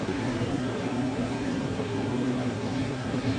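Steady mechanical room hum with one held low tone, unchanging throughout.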